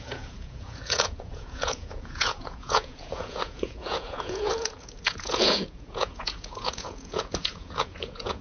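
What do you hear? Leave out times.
Close-up eating sounds: irregular sharp crunches from biting into crispy fried food, mixed with wet chewing.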